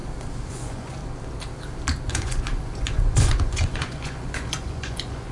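Child chewing a fish-shaped wafer ice cream sandwich: a run of small crisp clicks and crackles, loudest about halfway through.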